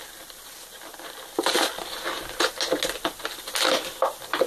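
An amiibo figure's plastic blister-and-card package being torn and pried open by hand: irregular sharp crackles and crinkles of the plastic that begin about a second in and are loudest around three and a half seconds in.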